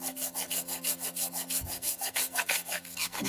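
Hand saw cutting through a split piece of firewood with quick, even rasping strokes, about seven a second.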